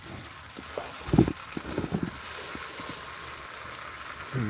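Battery-powered Thomas & Friends TrackMaster toy engine's motor whirring steadily once switched on, with a thump from the engine being handled about one and a half seconds in and a few lighter knocks after it.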